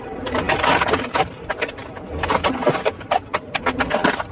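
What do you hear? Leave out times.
Plastic toy trucks cracking and crunching under a slowly rolling car tyre, in several bursts of rapid crackling.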